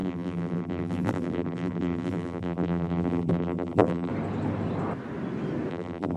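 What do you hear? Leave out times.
Hood and engine-bay handling on a Chevrolet van.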